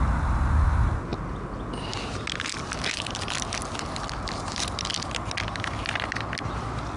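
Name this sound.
plastic wrapper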